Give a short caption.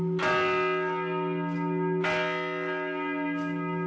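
A single church bell swinging in its frame.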